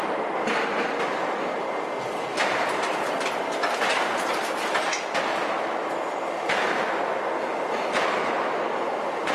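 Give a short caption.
Open-die forging machinery working a hot nickel-alloy billet.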